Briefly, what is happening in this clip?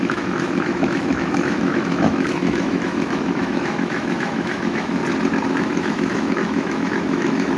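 Several small plastic electric fans running together: a steady whirring hum with rushing air and light irregular ticking.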